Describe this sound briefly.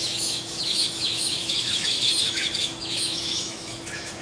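Baya weavers chattering and chirping continuously in a dense, rapid high-pitched twitter.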